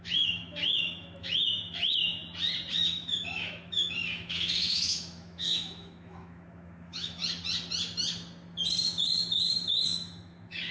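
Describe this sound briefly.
A caged male wambi mini (tieumi) songbird singing vigorously: fast runs of repeated high chirping notes in loud phrases with short pauses between them.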